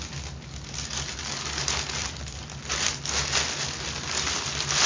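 Close rustling and crinkling handling noise with scattered soft clicks, loudest about five seconds in, over a low steady hum.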